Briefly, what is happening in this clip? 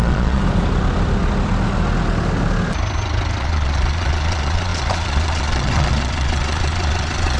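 Diesel engine of heavy farm machinery running steadily, its note shifting to a different speed a few times.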